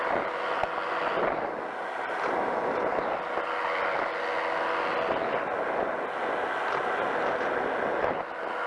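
Powered parachute's pusher engine and propeller running steadily in cruise flight: a constant drone with a few steady tones over a broad rushing noise.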